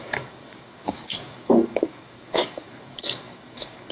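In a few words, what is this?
sign language signing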